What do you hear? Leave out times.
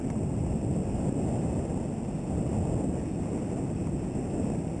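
Wind buffeting the microphone of a bike-mounted camera on a mountain bike running fast down a dirt trail, mixed with tyre and bike rattle over the ground.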